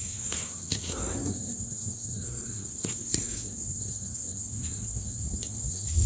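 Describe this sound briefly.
Night insect chorus: a steady high-pitched trilling, with about eight short clicks scattered through it.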